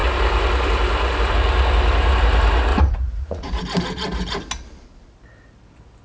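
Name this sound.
file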